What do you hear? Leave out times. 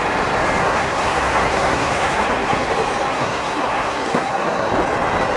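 Intermodal freight cars, double-stack container well cars and flatcars, rolling past at track speed: a steady, loud wheel-on-rail rumble.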